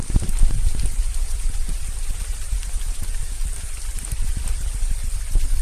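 Steady monsoon rain falling in forest: a dense, even hiss with a steady high-pitched band over it and a low rumbling on the microphone.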